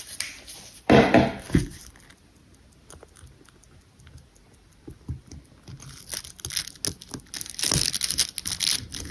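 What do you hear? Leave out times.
Scattered small clicks, taps and rustles of tweezers and watch parts being handled on a bench while a watch movement is fitted into its case. The sounds come in short irregular bursts.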